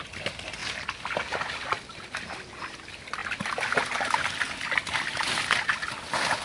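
Springer spaniels splashing through a shallow stream, their paws slapping the water in quick, irregular splashes that grow louder in the second half.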